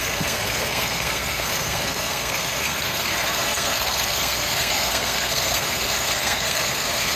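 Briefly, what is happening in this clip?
Turkey neck pieces sizzling steadily as they sear in a large metal pot.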